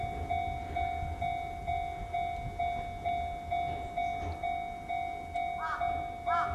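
Japanese level-crossing warning bell ringing its steady 'kan-kan' at about two strikes a second, over the low rumble of an Enoden train passing, which fades about four seconds in. A second, higher-pitched ringing joins in near the end.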